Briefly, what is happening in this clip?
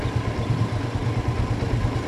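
Steady low engine rumble of street traffic or an idling vehicle.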